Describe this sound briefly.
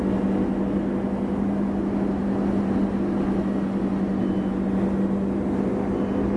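Tow boat engine running at a steady speed for a slalom pass: an even drone with a constant low hum, over the rush of water from the wake.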